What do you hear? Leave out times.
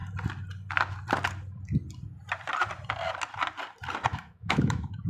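Small plastic action figures being handled and placed into a thin clear plastic blister tray: crinkling of the tray and irregular clicks and knocks of the figures against it.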